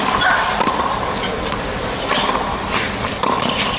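Tennis rally on a hard court: sharp pops of the ball being struck by rackets and bouncing, spaced irregularly about a second apart with a quick pair near the end, over a steady stadium background hum.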